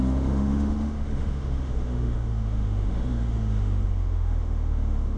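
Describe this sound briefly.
BMW R 1250 GS HP boxer-twin motorcycle engine running at a steady cruise under wind and road noise, heard from the riding bike. Late on, the engine pitch swings up and down several times as the bike works through a bend.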